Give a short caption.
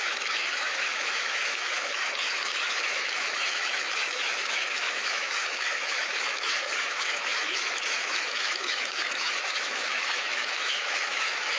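A large audience applauding, dense and steady clapping throughout.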